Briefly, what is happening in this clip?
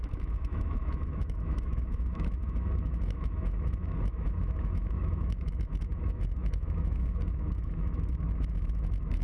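Wind buffeting the action camera's microphone as a road bike descends at speed: a loud, steady low rumble of rushing air.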